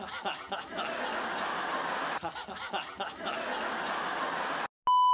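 Sitcom studio audience laughing for about five seconds. Near the end a loud, steady, high beep tone comes in after a brief gap.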